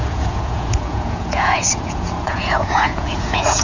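A person whispering a few short phrases from about one and a half seconds in, with a small click just before.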